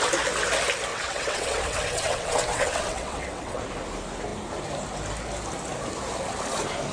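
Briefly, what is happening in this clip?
Water gushing steadily from a pump's corrugated discharge hose into a flood test tank as it fills.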